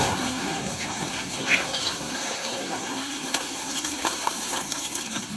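Hydraulic excavator engine running steadily while the steel bucket digs into and scoops broken brick and stone rubble, with scattered clatters of stones and a continuous rushing noise of sliding debris.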